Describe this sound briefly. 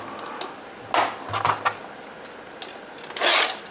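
Cordless drill/driver backing out the housing screws of a car's intake manifold flap actuator.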